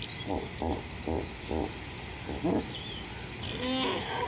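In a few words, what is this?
wild animal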